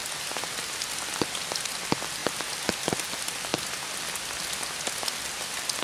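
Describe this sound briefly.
Steady rain falling, a continuous hiss dotted with many sharp ticks of single drops striking.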